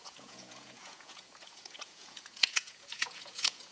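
A pig eating apples from a trough: a short low grunt about half a second in, then a few sharp crunches as it chews the apples in the second half.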